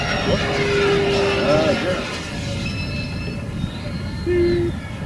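Radio-controlled model floatplane's motor running as the plane passes low and climbs away: a steady high whine made of several thin tones, over a low rumble.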